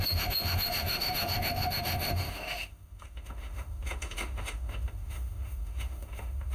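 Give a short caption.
A flat metal bracket strip clamped in a bench vise, worked by hand.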